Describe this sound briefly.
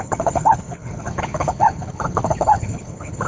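White-breasted waterhen calling in two bouts of rapid, clucking notes with a short pause between, over a faint steady high-pitched whine.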